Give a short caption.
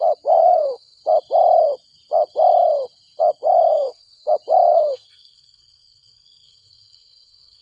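Spotted dove cooing.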